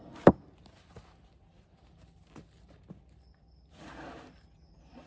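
Heavy white oak cookies (thick slices of log) being handled: one sharp wooden knock about half a second in, a few lighter knocks, then a short rustling scrape around four seconds in as a cookie is slid onto a stack.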